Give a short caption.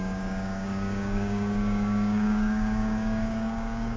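BMW Spec E46 race car's inline-six engine at racing speed, heard from inside the cabin: revs climb hard through the gears, hold high.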